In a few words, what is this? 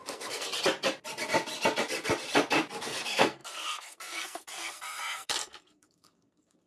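cordless drill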